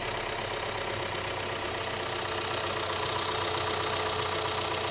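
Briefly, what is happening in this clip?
2014 Audi 2.0-litre turbocharged four-cylinder engine idling steadily, hot, with a fault that draws excess vacuum on the crankcase.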